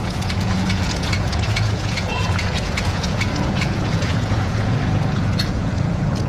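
An egg frying in a wide pan of deep hot oil, crackling and spitting all the way through, over a steady low rumble.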